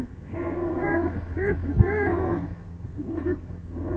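Young puppies whining, a string of short cries that each rise and fall in pitch. A single sharp knock about two seconds in.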